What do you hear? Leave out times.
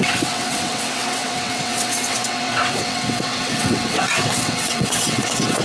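Small steel trowel scraping and rubbing over wet cement mortar as the edge of an arch is shaped, in short irregular strokes and taps.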